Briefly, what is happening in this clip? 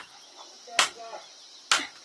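Heavy knife chopping buffalo meat and bone on a wooden log block.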